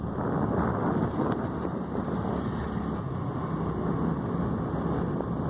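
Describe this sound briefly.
Wind buffeting the microphone with road and vehicle noise while filming from a moving vehicle: a steady, even rushing noise.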